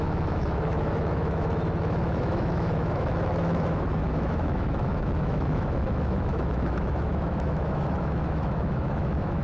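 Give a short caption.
Go-kart engines running steadily, a constant low drone with no revving up or down.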